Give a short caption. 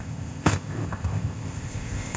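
A motor engine runs with a steady low hum. Over it come a few sharp snaps and cracks as cassava stems and roots are pulled from the soil.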